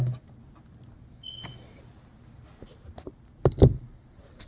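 Scattered light clicks and knocks of hands handling a laptop, with a louder knock a little before the end.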